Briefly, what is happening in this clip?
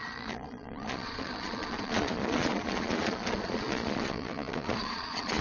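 Inverted roller coaster train running at speed: wind and track noise rush past the on-ride microphone, with repeated knocks and rattles from the train and riders screaming under it.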